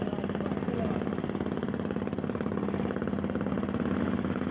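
An engine running steadily with a rapid, even beat.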